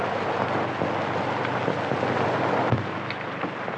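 Steady hiss and scattered crackle of an old 1938 film soundtrack, with a soft low knock about three seconds in.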